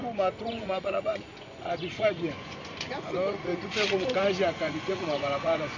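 A man speaking continuously into the microphones, in words the recogniser did not write down.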